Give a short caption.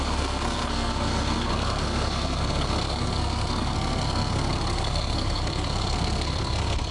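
2002 Chevrolet C8500 dump truck's diesel engine idling steadily, heard close up at the open engine bay.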